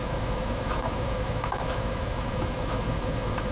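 A few sparse, sharp clicks from a computer mouse and keyboard being used, four in all, one of them a quick double click, over a steady background hiss with a faint hum.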